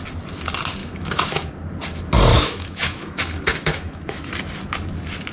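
Dry crushed Funyuns onion-chip crumbs crackling and crinkling as fingers press and toss a crappie fillet in them in a plastic container. A dull thump stands out about two seconds in.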